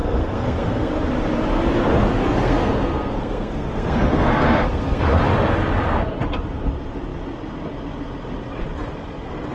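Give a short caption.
2021 Sprinter 4x4 van driving slowly on a sandy dirt track, heard from outside the van.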